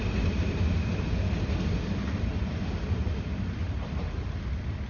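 Covered freight wagons rolling past on the rails, a steady low rumble that eases slightly as the tail of the train goes by.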